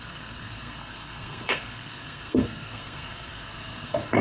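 Four short knocks and clinks of small kitchen containers being handled and set down on the counter, the loudest one about four seconds in with a brief ring, over a faint steady hiss.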